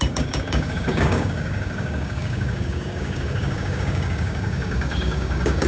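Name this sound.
glass shaker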